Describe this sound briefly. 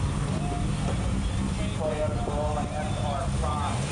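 A car engine idling steadily, with voices talking in the background.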